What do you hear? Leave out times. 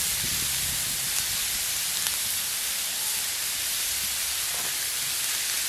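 Diced onions and frozen ground-beef slider patties sizzling steadily on a hot Blackstone flat-top griddle, with a few low knocks along the way.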